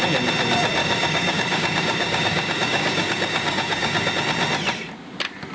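Usha Janome Excella electric sewing machine running at a steady speed, its needle stitching rapidly with a steady motor whine. It stops abruptly about four and a half seconds in, and a few light clicks follow.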